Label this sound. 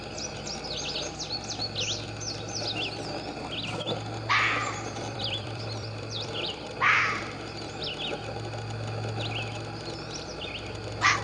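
fox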